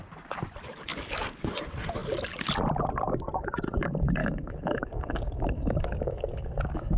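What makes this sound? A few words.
underwater water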